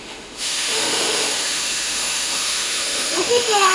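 Garden hose pistol-grip spray nozzle spraying water onto a car, a steady hiss that starts about half a second in as the trigger is squeezed.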